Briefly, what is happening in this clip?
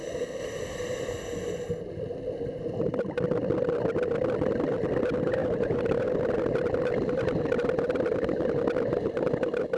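Steady underwater drone picked up by a diving camera.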